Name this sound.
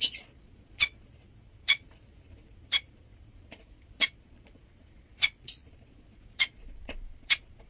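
lovebird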